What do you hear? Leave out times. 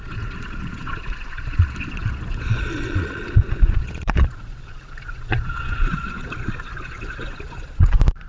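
Water heard underwater through an action camera's waterproof housing while snorkelling: a muffled, gurgling wash with a faint steady whine behind it, broken by several sharp knocks on the housing.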